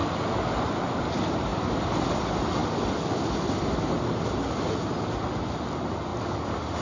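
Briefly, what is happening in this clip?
Sea surf washing and breaking.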